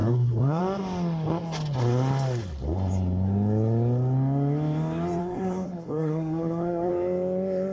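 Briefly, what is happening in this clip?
Rally car engine accelerating hard away through a junction on a special stage.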